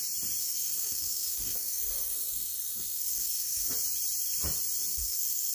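Steady high-pitched recording hiss, with a few faint low knocks scattered through it.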